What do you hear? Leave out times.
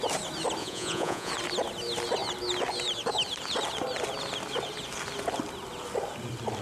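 A brood hen clucking to her chicks, short calls repeated again and again.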